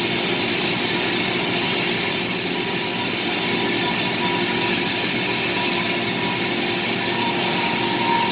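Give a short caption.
Covered hopper cars rolling past on steel wheels, with a continuous mix of steady high-pitched squealing tones over the rumble of the train.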